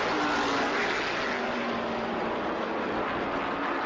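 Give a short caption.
NASCAR Modified race cars' V8 engines running at full speed on the track, a loud steady drone with several engine notes shifting in pitch as cars go by.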